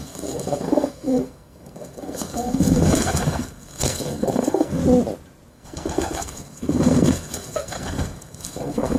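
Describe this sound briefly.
Feral pigeons cooing and scuffling on a windowsill, with a few sharp taps.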